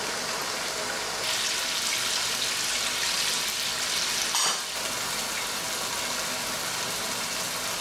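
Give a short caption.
Water running hard from a tap.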